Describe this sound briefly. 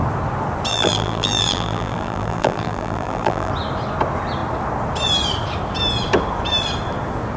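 Birds calling: about six short calls, each sliding down in pitch.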